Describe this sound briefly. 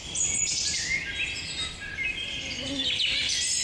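Birds chirping and singing, many short calls overlapping in a continuous chorus.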